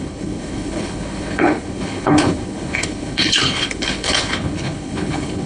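Knocks and clinks of a steel jigger and a glass vodka bottle being handled and set down on a wooden board. There are two sharp knocks, the louder about two seconds in, then a quick run of lighter clinks.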